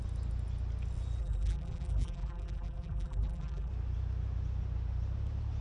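Wind rumbling steadily on the microphone, with faint fast ticking from the spinning reel near the start as the line is worked against a hooked fish.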